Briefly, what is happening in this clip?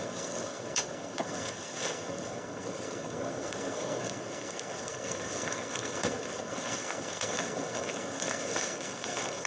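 Campfire of resinous pine kindling burning.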